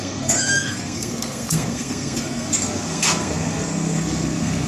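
Metal parts and tools clinking and knocking as a gas compressor is worked on by hand, with one ringing metallic clink and a few sharp knocks. A steady low hum runs underneath and grows louder about four seconds in.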